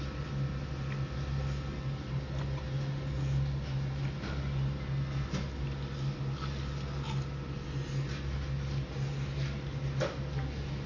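Steady low mechanical hum of a restaurant dining room, with a few light clicks and clinks of chopsticks and tableware over it, the clearest about five and a half seconds in and near the end.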